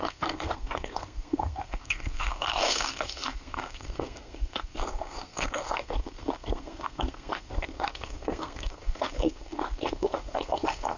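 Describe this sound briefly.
Close-up eating sounds of a fried sweet rice twisted doughnut: crunchy bites into the fried crust and steady chewing, with many small crackles throughout.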